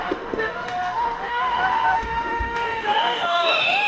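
Several voices shouting at once during a running play, then a referee's whistle blows one long steady note near the end, signalling the play dead after the tackle.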